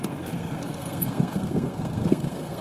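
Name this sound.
boat engine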